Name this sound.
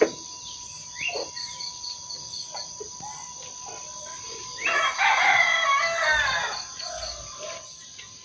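rooster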